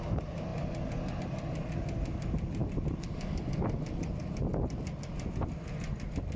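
Airbus airliner's jet engines running at taxi power, a steady low rumble, mixed with wind buffeting the microphone.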